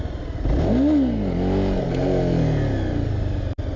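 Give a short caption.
Honda CBR300R's single-cylinder engine running as the bike is ridden.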